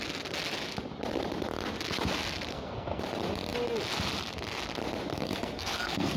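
Mass fireworks: many rockets bursting and firecrackers going off at once, in rapid overlapping bangs and crackling with no let-up.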